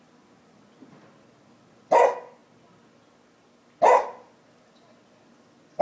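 Shiba Inu barking three times: single sharp barks spaced about two seconds apart.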